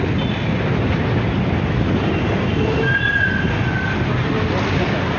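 Steady road-traffic noise with a vehicle's low engine rumble, and a brief high tone about three seconds in.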